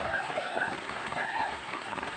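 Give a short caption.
A steady hiss like rain falling.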